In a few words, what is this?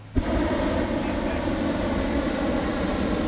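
balloon burner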